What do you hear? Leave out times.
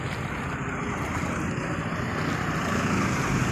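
Vehicles driving through shallow street floodwater: steady rushing and splashing water mixed with engine noise.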